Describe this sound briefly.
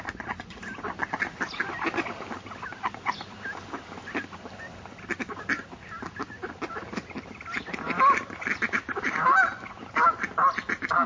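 A group of mallard ducks calling over a continuous soft chatter of short sounds.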